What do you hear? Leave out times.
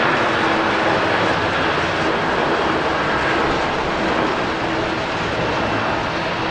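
Boeing 737-700 airliner's CFM56 turbofan engines at take-off thrust.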